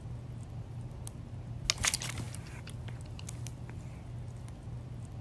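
Toddler sucking on a pacifier: scattered soft clicks and smacks, with a denser cluster about one and a half seconds in, over a steady low hum.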